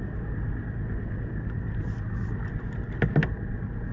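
A boat engine idling steadily, with one sharp knock about three seconds in.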